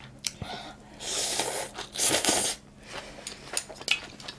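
Mouth noises while eating: two loud, airy bursts of about half a second each with a short gap between, among small clicks.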